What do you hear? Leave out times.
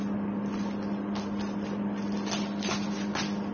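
Plastic courier wrapping crinkling and tearing as it is pulled off a small cardboard box by hand.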